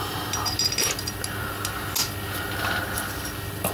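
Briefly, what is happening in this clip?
Small metal parts of a miniature-locomotive coupler, a brass coupling head and a steel arm, clicking and tapping together as they are handled and fitted, with light scraping between. There are about seven sharp separate clicks.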